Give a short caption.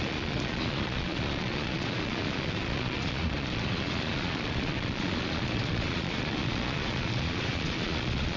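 Steady, even rushing noise of stormy weather by the sea, with no distinct events.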